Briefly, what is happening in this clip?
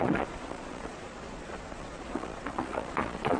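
A fistfight between men: irregular thuds and scuffling with shouts and grunts.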